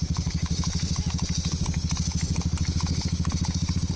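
Motorcycle engine running at a steady, fast low throb, with faint light ticks above it.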